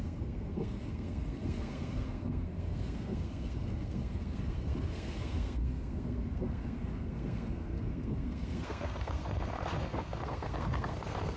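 Hurricane wind and driving rain: a steady low rumble of wind and rain on a storm-swept highway. About eight and a half seconds in it becomes gusty hurricane wind buffeting the microphone, with rain, in several strong surges.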